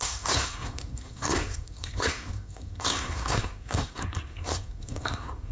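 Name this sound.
slime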